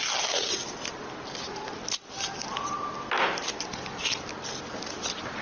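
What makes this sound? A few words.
masking tape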